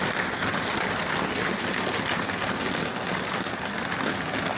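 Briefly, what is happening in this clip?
Model train running past: the locomotive's motor hums steadily under irregular clicks of the wheels over the rail joints.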